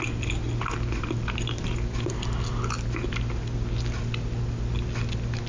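A person chewing jerk chicken close to the microphone, with soft, wet mouth clicks and smacks scattered throughout. A faint steady low hum sits underneath.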